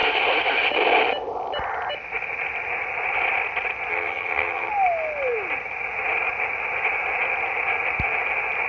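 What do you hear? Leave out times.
Alinco DX-SR8T transceiver's internal speaker playing shortwave static and faint signals while being tuned across the 40-meter band.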